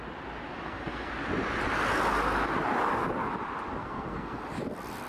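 A road vehicle passing close by, its tyre and engine noise swelling to a peak one and a half to two and a half seconds in and then fading, with wind rumbling on the microphone.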